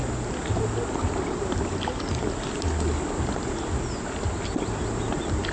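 Small waves lapping softly at the water's edge, with a few faint clicks and one sharper click about four and a half seconds in.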